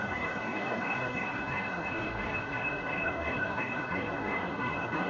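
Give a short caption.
Railroad crossing bell ringing without a break while the crossing signals are active, over a steady rumble of rail and street noise.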